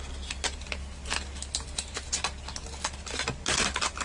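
A cardboard box of marker pens being worked open by hand: scattered small clicks and scrapes of the packaging, then a short, louder crackle near the end.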